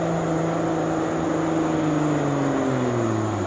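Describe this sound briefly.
International Harvester super stock pulling tractor's turbocharged diesel engine running flat out under load while pulling the sled. Its pitch holds steady.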